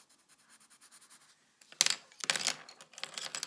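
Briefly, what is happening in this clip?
Pencil crayon shading on sketchbook paper: faint, steady scratching strokes of the lead across the page.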